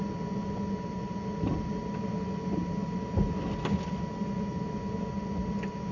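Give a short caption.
Toyota Corolla engine idling steadily on its newly fitted battery, with a steady high tone alongside.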